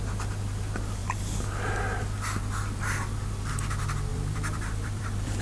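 Fineliner pen drawing short strokes on paper: faint, scratchy pen-on-paper sounds.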